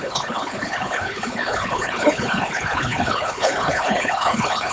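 Steady rain falling on garden foliage, a dense, even patter of countless small drops.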